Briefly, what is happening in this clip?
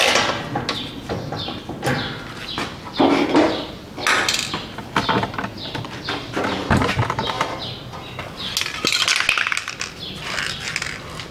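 Hand ratchet wrench clicking as it turns a bolt holding a steel engine skid plate to its mounting bracket. The clicking comes in runs.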